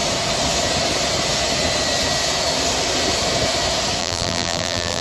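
Jet turbine noise from a parked Boeing 757-200: a loud, steady roar with a thin high whine running through it.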